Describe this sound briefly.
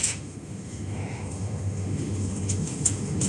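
Automatic chain link fence machine running, forming and weaving wire spirals into the mesh: a steady mechanical hum with repeated hissing surges.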